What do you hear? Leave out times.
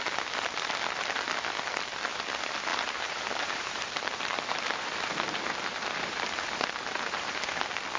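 Rainstorm: steady rain falling, a dense hiss of countless drop hits that holds an even level throughout.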